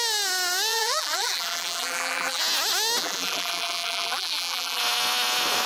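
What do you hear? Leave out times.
McCulloch Pro Mac 1010 54 cc two-stroke chainsaw ripping lengthwise through a big log, played fast-forwarded so its engine note is a high-pitched whine.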